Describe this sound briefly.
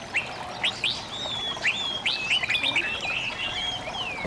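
Nature recording of a babbling stream with songbirds.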